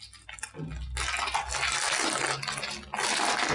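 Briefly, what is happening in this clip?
Plastic and paper rustling and crinkling as laminating film sheets and their plastic wrapping are handled.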